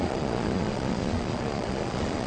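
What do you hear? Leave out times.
Original-build PATCO rapid-transit train pulling out of an underground station: a steady, loud rumble of wheels on rail with a faint high whine.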